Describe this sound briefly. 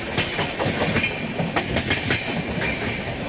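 Passenger express train pulling out and gathering speed, heard from an open coach door: a steady running noise with the wheels clattering over rail joints and points.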